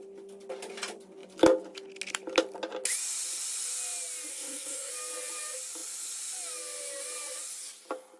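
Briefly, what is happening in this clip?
Hand tools and small parts clicking and clattering on a wooden workbench while a gloved worker takes apart an electrical device, over a steady low hum.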